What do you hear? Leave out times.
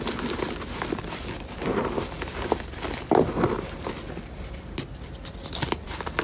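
Hands crushing reformed gym chalk: dry, crunchy crumbling and powdery crackle as the chalk breaks apart. Sharp snaps come now and then as pieces crack.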